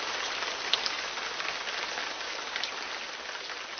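Steady rain falling, a dense hiss of drops flecked with tiny ticks.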